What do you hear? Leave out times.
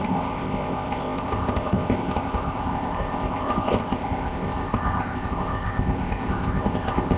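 A 750-watt, 48-volt fat-tire e-bike being ridden over grass at about 11 to 15 mph: a steady hum with a higher whine from the motor and 26x4-inch tyres over a rush of wind noise.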